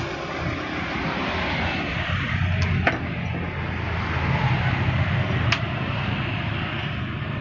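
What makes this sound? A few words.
vehicle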